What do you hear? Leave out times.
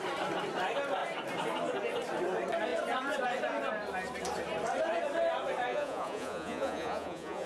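Crowd chatter: many people talking over one another at once, steady throughout, with no single voice standing out.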